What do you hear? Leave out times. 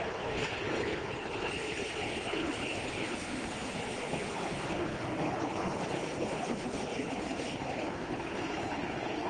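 Jet airliners on landing approach passing low overhead. First an Airbus A320-200's engines fade after it passes.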